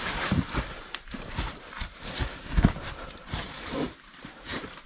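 A person clambering down over loose rock: scraping, shuffling and irregular knocks of stone, with one sharper knock about three seconds in.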